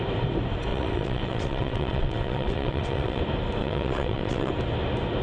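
Steady road and engine rumble inside a moving car's cabin: a deep, even noise that holds level throughout with no break.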